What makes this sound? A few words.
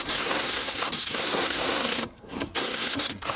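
sanding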